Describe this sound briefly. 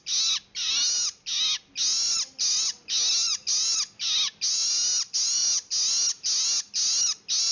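Juvenile long-tailed shrike (cendet) giving its harsh, arching 'loloan' begging calls, the gaping hunger call of a young bird.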